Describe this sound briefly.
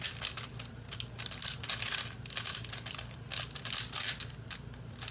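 A 3x3 speed cube being turned very fast in a speedsolve.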